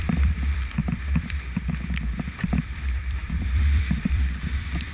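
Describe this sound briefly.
Wind buffeting the microphone of a GoPro Hero2 on a windsurfing rig, with water rushing and splashing under the planing board.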